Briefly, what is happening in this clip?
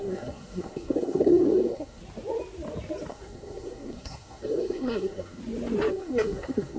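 Several domestic pigeons cooing, their low wavering coos overlapping one another, with occasional light clicks.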